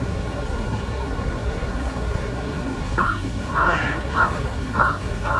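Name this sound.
black kite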